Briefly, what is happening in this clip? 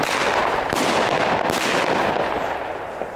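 Xplode "Burst" 9-shot consumer firework battery firing its shots one after another.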